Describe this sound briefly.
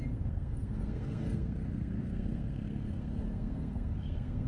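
Steady low rumble of a vehicle driving along a road, with engine and tyre noise and traffic around it.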